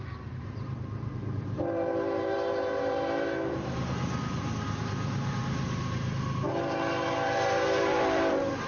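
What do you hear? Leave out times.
CN freight train approaching, its diesel locomotive rumbling louder.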